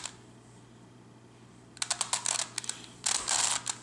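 Plastic Circle Crystal Pyraminx twisty puzzle being turned by hand: quick runs of clicking and rattling as its layers turn, one at the start and two more close together in the last two seconds.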